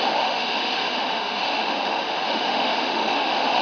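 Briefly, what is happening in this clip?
Steady rushing wind and road noise on a camera mounted on a moving motorcycle, with the bike's engine running underneath.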